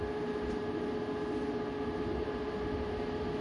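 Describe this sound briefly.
Strong wind rumbling unevenly against the microphone, under a steady droning tone.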